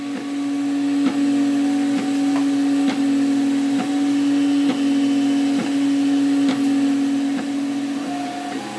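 MakerBot Replicator 3D printer running a print: its stepper motors give a steady whine of one pitch as the extruder head moves, with a faint tick a little under once a second, and the pitch shifts near the end.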